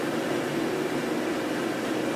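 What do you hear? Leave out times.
Steady engine and airflow noise heard inside the cockpit of a training aircraft in flight.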